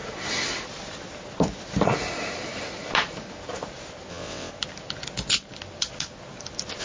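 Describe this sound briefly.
A brass Union oval pin-tumbler lock cylinder being handled and picked with a worm pick and tension wrench: irregular small metallic clicks and scrapes as the pick is wriggled in the keyway, with a few louder knocks of metal on metal.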